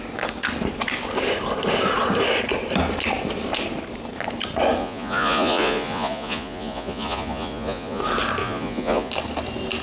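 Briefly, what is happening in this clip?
Close-miked chewing and mouth sounds of a person eating pork curry with rice by hand.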